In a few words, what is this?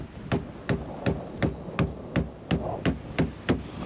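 knocks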